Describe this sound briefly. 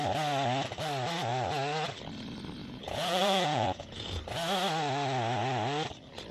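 Petrol two-stroke chainsaw cutting logs.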